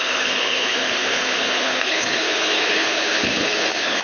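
Electric hand mixer running steadily at medium-high speed, its wire beaters whipping egg whites into meringue in a glass bowl. The motor's hum shifts slightly in pitch about two seconds in.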